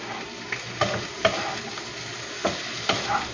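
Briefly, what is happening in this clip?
Parboiled potato and carrot chunks sizzling in oil in a wok while a wooden spatula stirs and turns them.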